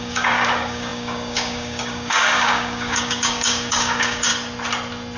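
Small metallic clicks and clinks of a metal leg bracket and its nuts and bolts being fitted onto an aluminium greenhouse leg by hand, a scattered run of light ticks with one louder clink about two seconds in.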